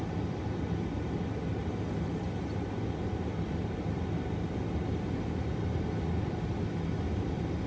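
Steady low rumble of a long freight train of autorack cars rolling past, heard from inside a car, with a faint steady hum underneath.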